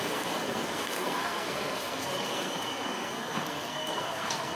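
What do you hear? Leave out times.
Busy street at night: the voices of passing pedestrians over a steady background of traffic, with trams running along the rails.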